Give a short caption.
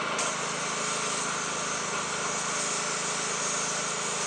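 New Holland 1915 forage harvester's engine running steadily at close range.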